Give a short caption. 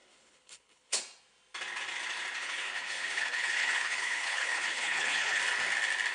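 A sharp click.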